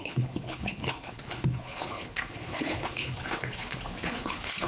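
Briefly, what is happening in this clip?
A person eating ogbono soup and fufu with the bare hand: chewing and mouth sounds, wet sticky noises of fingers in the slimy soup and fish, and scattered sharp clicks throughout.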